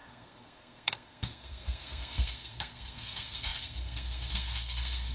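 Playback of a vinyl 45's recorded lead-in groove: surface hiss with a couple of sharp clicks about half a second in. A low rumble builds in about three and a half seconds in.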